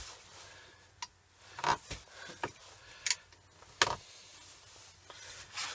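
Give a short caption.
A knife scoring lengthwise along the plastic outer sheath of steel-armoured cable: irregular scraping, with sharp knocks and clicks as the cable and blade are worked about.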